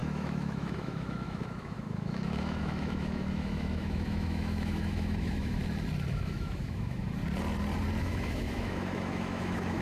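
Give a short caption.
Motorcycle engine running while being ridden, its pitch rising and falling as the rider speeds up and slows down, over a constant low rush of road and wind noise.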